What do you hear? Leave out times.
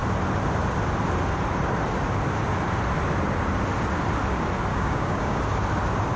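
Steady rumble of road traffic on the highway overpass overhead, with a strong low drone under an even hiss.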